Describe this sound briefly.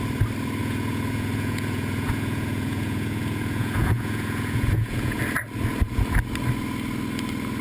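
Correct Craft Martinique ski boat's inboard engine running steadily at towing speed, over the rush of the churning wake. Irregular low thumps of wind buffet the microphone.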